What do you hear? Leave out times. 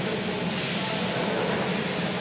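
Steady rumbling background noise with many scattered clicks and knocks from hand tools, including a screwdriver, being handled.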